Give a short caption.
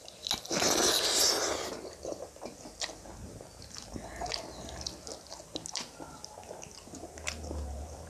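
A person eating rice and curry by hand: close chewing and mouth clicks, with fingers gathering rice on a metal plate.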